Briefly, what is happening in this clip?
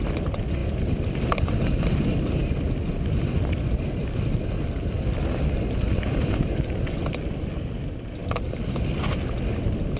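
Wind rushing over the microphone and bicycle tyres rumbling on a dirt trail during a fast downhill ride, with scattered clicks and knocks from bumps.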